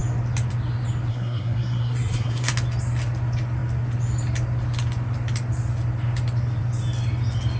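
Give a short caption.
Cats chewing dry food, many small crunching clicks, over a steady low hum, with faint bird chirps now and then.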